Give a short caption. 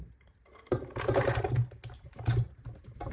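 Kitchen knife chopping quickly on a wooden cutting board, in several bursts of rapid strokes with short pauses between them.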